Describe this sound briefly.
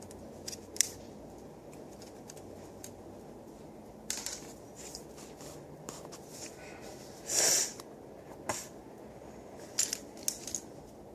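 Plastic Lego bricks clicking and clattering as they are handled and pressed together: scattered sharp clicks.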